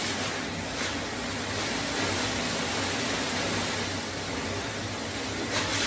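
Cyclone winds and driving rain: a loud, steady rushing noise of gusts through trees, with a stronger gust near the end.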